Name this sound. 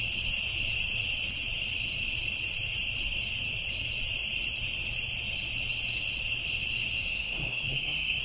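insects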